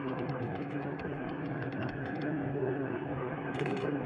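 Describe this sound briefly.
Swiss Air Force F/A-18 Hornet's two General Electric F404 turbofan engines running on the runway.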